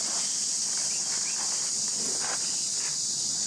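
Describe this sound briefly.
Steady, high-pitched chorus of insects, with scattered faint clicks underneath.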